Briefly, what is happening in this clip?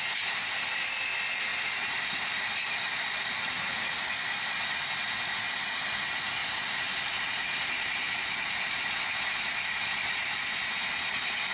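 Soundtraxx Tsunami sound-decoder diesel engine sound from model locomotives, played through their small onboard speakers. It runs steadily and thinly, with few deep tones. A few single sharp clicks are scattered through it.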